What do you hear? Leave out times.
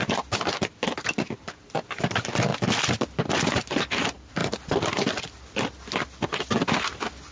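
Makeup products and their boxes, tubes, compacts and plastic and foil packaging being picked up and set down on flattened cardboard: irregular light clicks, taps and clatter with some rustling and crinkling of packaging.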